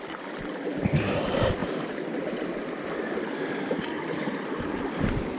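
Shallow stream water running steadily, with splashing about half a second in as hands work a steel beaver trap in the water. A single sharp click comes right at the start.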